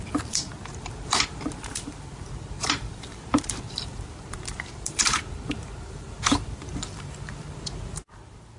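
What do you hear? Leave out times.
Clear jelly slime filled with beads being squeezed and kneaded by fingers, giving irregular sharp pops and clicks.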